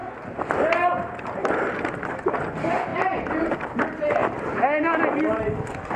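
Indistinct shouting and calling from several people, voices overlapping throughout.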